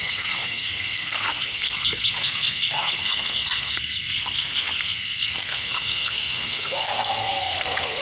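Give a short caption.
Night chorus of frogs and crickets.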